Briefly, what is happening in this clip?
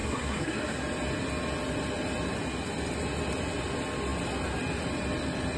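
Steady machinery noise from a PE stretch film cast line and its motors and blowers running, an even wash of noise with several steady tones held under it.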